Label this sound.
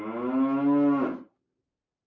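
cow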